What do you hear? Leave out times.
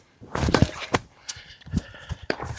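Tennis rally.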